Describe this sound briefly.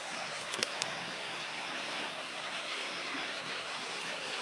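Shallow mountain stream running over a stony bed: a steady, even rush of water.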